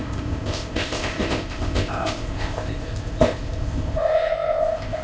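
Steady low rumble and rattle of a moving passenger train heard from inside the carriage, with irregular clicks of the wheels over the track. About four seconds in, a horn sounds a held tone for about a second, then briefly again near the end.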